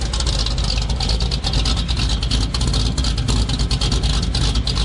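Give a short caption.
The 440 big-block V8 of a 1978 Dodge Power Wagon W200 idles steadily through a new 3-inch exhaust with Dynomax Ultra-Flo welded mufflers, which give a near open-exhaust tone.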